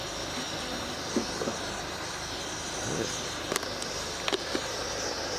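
Steady outdoor background noise with a higher hiss running through it, and a few faint clicks in the second half.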